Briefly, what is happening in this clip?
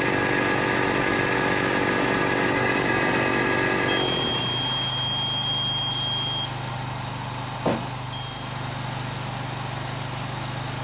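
Husqvarna Rider 419TxS AWD ride-on's engine running steadily.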